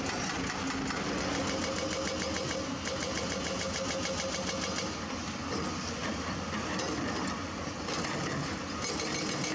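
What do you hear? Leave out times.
Diesel engines of hydraulic crawler excavators running steadily, with a fast, even pulsing rattle throughout.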